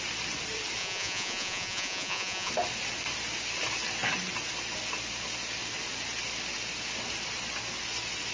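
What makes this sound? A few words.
grill pan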